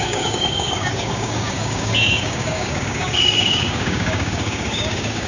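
Busy street ambience: steady traffic noise with people's voices, and a few short high-pitched tones.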